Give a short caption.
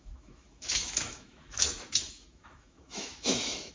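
Small dogs' claws clicking and scrabbling on a hardwood floor in short, irregular bursts as they move about.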